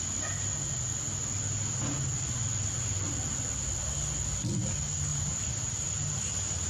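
A steady high-pitched whine over a low rumble, with one sharp knock a little past halfway.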